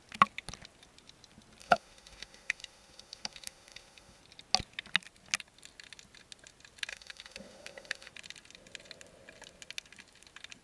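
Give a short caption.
Irregular sharp clicks and crackles, scattered unevenly with a few louder snaps among them, and some faint muffled low sounds in between.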